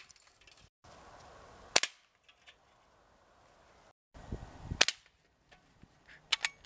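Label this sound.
gunshot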